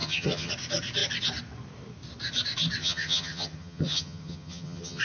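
Stick of vine charcoal scribbled rapidly back and forth on paper, a faint scratchy rhythm of several strokes a second in two runs with a short pause between. The charcoal is being rubbed over the back of a drawing to make homemade transfer paper.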